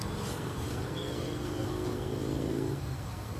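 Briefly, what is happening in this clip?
A horse moving on arena sand, its hoofbeats soft under a steady low rumble. A bird gives short falling chirps several times.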